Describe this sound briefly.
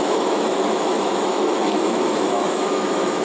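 A JR West 381-series limited express electric train standing at the platform with a steady background hum.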